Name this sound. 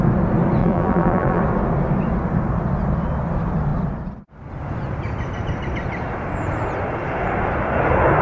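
jet airliner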